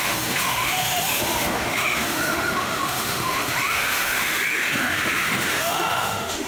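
Small electric motors and gearboxes of radio-controlled rock crawlers whining, rising and falling with the throttle as they climb a boulder, mixed with people's voices.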